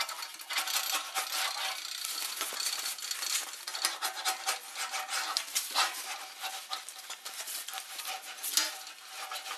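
Sheet-metal panel being rolled back and forth through an English wheel, a continuous irregular metallic rattling and scraping with a steady ringing note from the flexing sheet. The wheel is smoothing the perimeter of a freshly formed floor-pan pocket.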